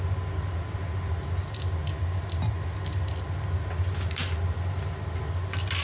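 Light, scattered clicks and taps of a silicone spatula and a cream cheese wrapper being handled over a glass measuring jug, with a sharper click just before four and a half seconds in and two more near the end. A steady low hum runs underneath.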